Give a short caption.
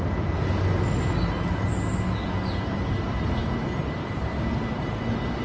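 Steady low rumble of rail and road traffic at a Dutch railway level crossing, with a thin steady high tone running over it.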